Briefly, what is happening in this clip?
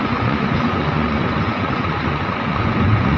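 Heavy diesel dump trucks hauling coal, running steadily.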